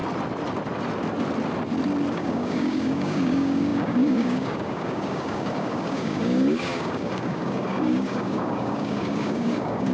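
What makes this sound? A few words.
dirt bike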